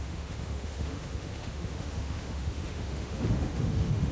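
Heavy rain pouring down, with a low rumble of thunder swelling about three seconds in.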